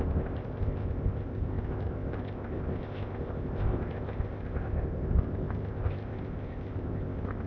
under the dunes, Smiltyne, Lithuania
two hydrophones burried in dunes sand. windy day.
16 August 2016, 13:41